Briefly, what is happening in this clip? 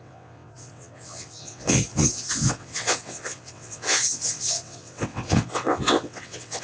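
Plastic shrink-wrap being pulled off a cardboard trading-card box, crinkling, with taps and knocks as the box is handled and opened.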